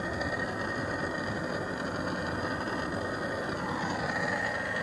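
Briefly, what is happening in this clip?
Handheld gas torch burning with a steady hiss as its flame scorches the carved lettering on a pine door board to darken it.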